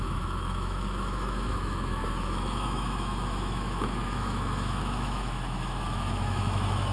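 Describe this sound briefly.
Rock-crawler buggy's engine running steadily as it crawls over boulders, a continuous low drone whose note and level shift a little now and then, with a faint whine above it.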